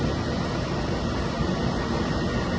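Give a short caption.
Cessna 208 Caravan's PT6A turboprop engine and propeller running at low power during the landing rollout, heard inside the cockpit as a steady drone with a faint high whine.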